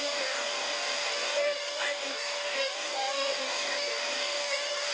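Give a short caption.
Powr-Flite carpet extractor running steadily, its vacuum motor sucking the hot-water cleaning solution back up through the wand as it is pushed and pulled over carpet, with a constant whine.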